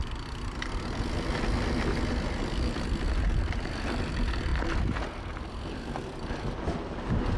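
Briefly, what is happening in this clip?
Mountain bike being ridden along a trail: a steady rumble of tyres rolling over the ground, with occasional knocks and rattles from the bike over bumps.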